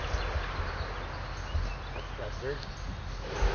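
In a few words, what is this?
disc golf basket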